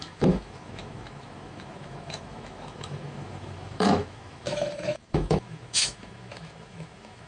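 Bottles being handled on a table: a few scattered knocks and clicks of glass and plastic bottles picked up and set down, the loudest about three and a half seconds in and again about five and a half seconds in.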